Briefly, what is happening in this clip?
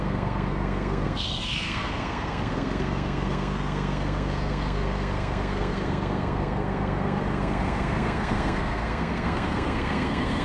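Go-kart running at racing speed on an indoor concrete track, its motor note rising and falling through the corners over tyre and wind noise.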